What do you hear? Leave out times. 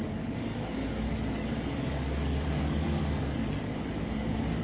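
Scania bus's engine and radiator cooling fan running, heard from inside the cabin.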